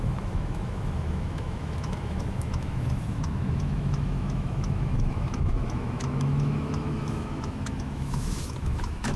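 Car running, heard from inside the cabin: steady low road and engine rumble, with light ticking about twice a second through the middle. The engine note rises briefly, and there is a single knock near the end.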